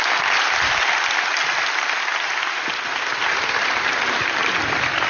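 Congregation applauding, steady clapping that slowly dies down.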